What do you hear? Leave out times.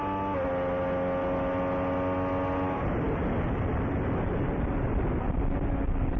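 Sport motorcycle engine heard from on board at racing speed.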